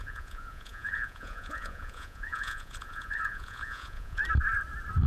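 A flock of snow geese calling, many overlapping honks without a break. Two heavy thumps come near the end, just before the sound cuts off suddenly.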